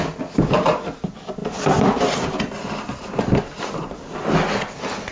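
Wax-lined cardboard lid being lowered and slid down over a cardboard box, with soft scrapes and several light knocks of cardboard on cardboard, the sharpest about halfway through.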